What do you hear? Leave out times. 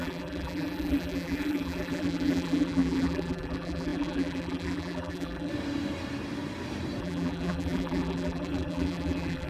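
Mixed freight train's cars rolling past steadily: continuous rumble and clatter of steel wheels on the rails, with a steady squeal from the wheels running through it.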